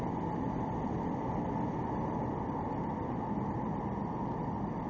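Stock 2004 Ford Mustang 3.9-litre V6 pulling steadily in gear with no shift, heard from inside the cabin together with road noise.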